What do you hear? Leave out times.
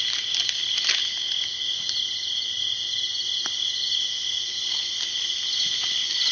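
Night insects chirring steadily in a high, even drone.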